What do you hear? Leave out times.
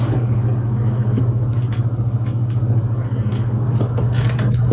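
Steady low mechanical hum, with a few faint taps and clicks over it.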